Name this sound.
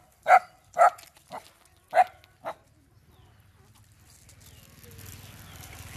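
dog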